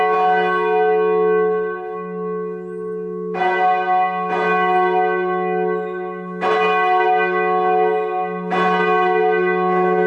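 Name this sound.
church bell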